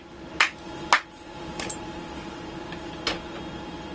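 Three sharp hand claps about half a second apart, followed by a couple of faint clicks, over the steady hum of the space station's ventilation.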